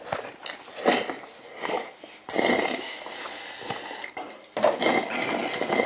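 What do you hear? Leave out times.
Spicy cup noodles slurped in quick bursts, with chopsticks scraping and tapping against paper noodle cups.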